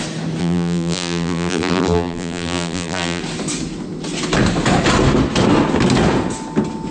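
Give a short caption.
Plastic front bumper cover knocking, scraping and rubbing against a car's front end as it is lifted on and pushed into place.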